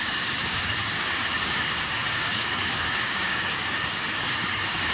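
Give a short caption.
Steady machine noise of an automatic carton divided feeder and packing line running: a constant loud whir with two steady high whines on top.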